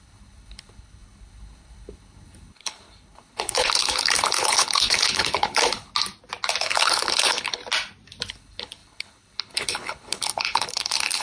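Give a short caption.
Pressed eyeshadow scraped and crumbled out of a plastic toy palette's pans with a pointed tool: dense, crisp scratching and crackling.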